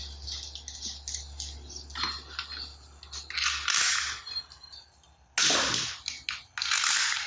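Toy gun firing: about four short, hissing shot sounds, each fading within half a second, roughly a second and a half apart.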